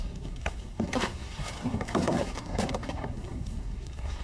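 Irregular splashes and sloshing in shallow water, loudest about two seconds in, as duck decoys are set out in the shallows, over a steady low wind rumble on the microphone.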